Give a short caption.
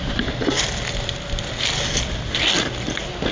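Small electric RC rock crawler's motor and gear drive whining as it crawls over rocks and up loose wooden boards, with knocks of tyres and chassis on the wood.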